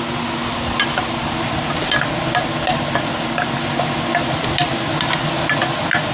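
Wooden spoon scraping ketchup out of a glass measuring cup into a pot: irregular light clicks and taps of wood against glass, over a faint steady hum.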